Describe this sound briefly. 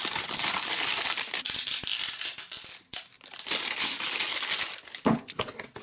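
Clear plastic shrink wrap crinkling and crackling as fingers peel it off a plastic cupcake-shaped toy container. It comes in two long stretches.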